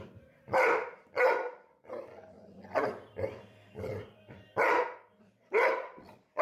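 Yellow Labrador barking at a lemon slice held out to it: about six loud, short barks spread over several seconds, with a few quieter yips and huffs between them.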